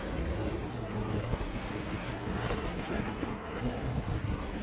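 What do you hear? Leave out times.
Wind rushing over the microphone of a camera carried by a skier running down a groomed piste, mixed with the skis sliding over packed snow, swelling and easing slightly through the turns.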